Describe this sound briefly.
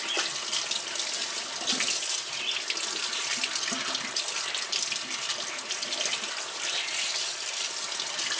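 Running water splashing steadily, with many small splashes and ticks throughout, during the cleaning of a small aquarium.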